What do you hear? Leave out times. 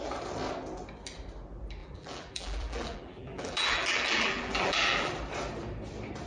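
Door hardware being fitted by hand to a door frame.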